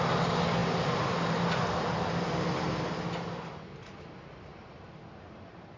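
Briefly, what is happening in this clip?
Boeing 737-700's CFM56-7B turbofan engines at taxi power as the airliner rolls past close by: a steady jet rush with a low hum and a thin high whine, swelling slightly as it passes.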